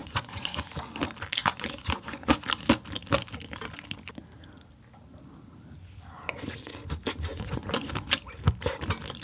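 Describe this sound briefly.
Close-miked chewing with wet, smacking mouth sounds.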